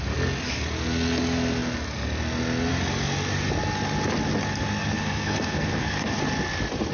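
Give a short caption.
Riding a 50 cc RKS Azure 50 Pro scooter along a gravel track behind a car.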